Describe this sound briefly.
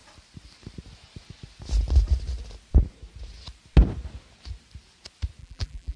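Handling noise on a phone's microphone.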